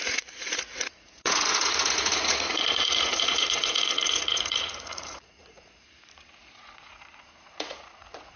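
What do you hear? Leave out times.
Glass marbles on a toy marble run.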